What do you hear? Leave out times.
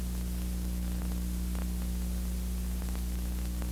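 Steady electrical hum with hiss from an old videotape soundtrack playing under a silent title card, with a few faint clicks.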